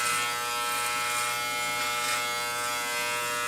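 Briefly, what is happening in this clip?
Cheap electric dog clippers running with a steady buzz while trimming chest and belly hair.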